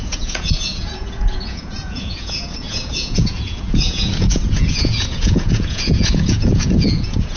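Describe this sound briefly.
Golok (machete) blade scraping the dry bark off a tree branch in quick, repeated strokes, smoothing the wood.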